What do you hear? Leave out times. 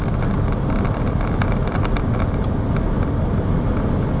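Cockpit noise of an Airbus A321 on its landing rollout over a wet runway: a loud, steady rush of engine and airflow noise.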